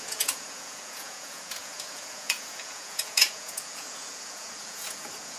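Scattered light clicks and taps of small metal alternator parts being handled and fitted together, over a faint steady high hiss.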